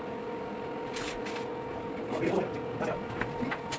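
Steady electrical hum of a portable inverter arc-welding machine switched on between welds, with a few light metal clicks and taps a little past a second in.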